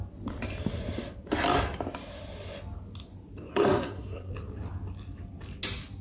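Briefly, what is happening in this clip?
Close-up chewing of canned sweet corn kernels.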